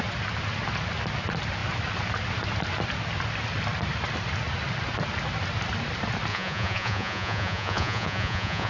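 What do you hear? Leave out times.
Rain falling: a steady hiss with scattered drops ticking sharply on nearby surfaces.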